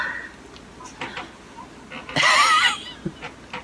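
A woman laughing: a soft breathy laugh, then one short high-pitched squealing laugh about two and a half seconds in, with a few soft clicks between.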